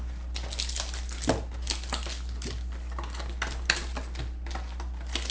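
Foil trading-card pack wrappers crinkling and tearing as packs are handled and opened by hand, in faint irregular crackles with a few sharper rips.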